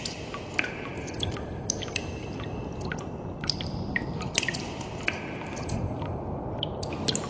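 Meltwater dripping from melting ice: many irregular drops, each a short, high plink.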